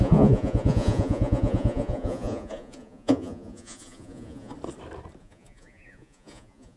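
Royal Enfield single-cylinder motorcycle engine idling with an even, steady thump, then switched off about two and a half seconds in. A sharp click comes about half a second later.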